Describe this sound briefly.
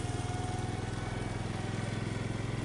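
Cub Cadet 149 garden tractor's Kohler single-cylinder engine running steadily, heard close and loud.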